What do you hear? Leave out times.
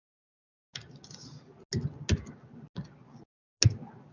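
Computer keyboard typing: quick clusters of key clicks in several short runs, with brief silent gaps between them.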